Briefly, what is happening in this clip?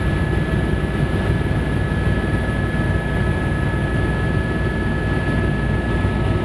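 Helicopter in flight, heard from inside the cabin: a loud, steady rush of engine and rotor noise with a steady high whine.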